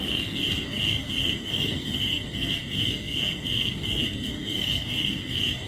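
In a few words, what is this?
cricket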